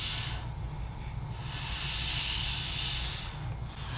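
Room tone: a low steady hum with a soft hiss that fades in and out twice.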